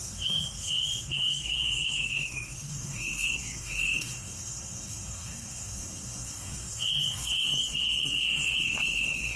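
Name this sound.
songbird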